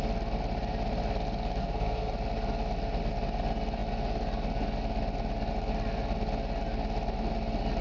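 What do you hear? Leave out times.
ATV engine idling steadily.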